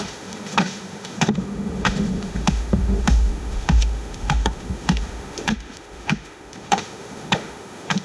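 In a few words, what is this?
axe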